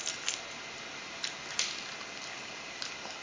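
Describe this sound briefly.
Toy poodle eating dry kibble from a bowl: irregular crunching and clicking as it chews and pushes the kibble around the bowl.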